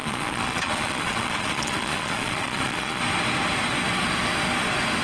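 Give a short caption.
Steady rushing background noise.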